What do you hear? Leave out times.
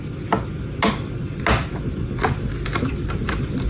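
Precision screwdriver working the screw in a Dyson V11 handle: a few sharp clicks as the bit is set into the screw head.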